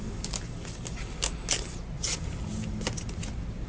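Trading cards being handled and sorted by hand: a string of short slides and flicks as cards are picked up, shown and laid down on the pile, over a low steady hum.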